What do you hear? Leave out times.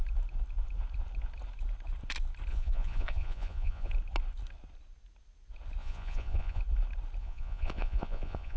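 Rumbling, rubbing noise from a camera worn on a dog's back as the dog moves through the woods.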